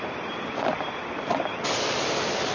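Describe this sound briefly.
A knife chopping cabbage on a plastic cutting board, a run of sharp taps.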